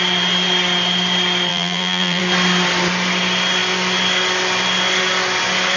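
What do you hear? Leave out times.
Electric random orbital sander with a dust-extraction hose running steadily, its pad sanding down the ridges and print lines on a 3D-printed plastic shell.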